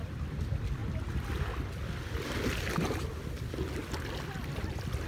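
Small waves lapping on a sandy shore, with wind rumbling on the microphone.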